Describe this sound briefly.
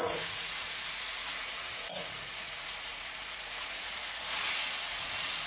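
Perforated metal spatula scraping and clacking against a steel wok as beef and vegetables are stir-fried, the food sizzling in the hot pan.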